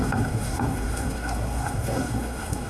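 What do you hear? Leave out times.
Wooden spatula stirring and scraping fried bitter gourd strips in a nonstick frying pan, with a few sharp knocks against the pan.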